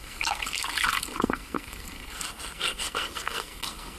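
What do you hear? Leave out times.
A knife scraping and cutting a fish on a wooden cutting board, with scattered sharp knocks and short bursts of water splashing and trickling as the fish is rinsed.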